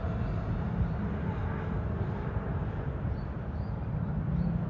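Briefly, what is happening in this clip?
City ambience: a steady low rumble of distant traffic.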